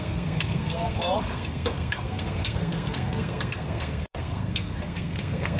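Metal spatula scraping and clicking against a hot cast-iron sizzling plate as pork sisig is stirred and tossed, the meat sizzling, over a steady low hum. The sound cuts out for an instant about four seconds in.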